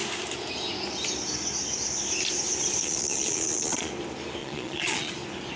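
Rural outdoor ambience: an insect trills at a steady high pitch from about a second in and cuts off suddenly after the middle. A few short chirps and clicks come over a faint low hum.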